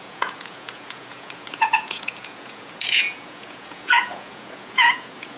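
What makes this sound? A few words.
parrot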